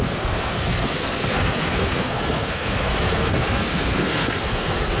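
Tropical cyclone wind and rain, a steady dense rushing noise, with gusts buffeting the phone's microphone; a stronger gust comes just after it begins.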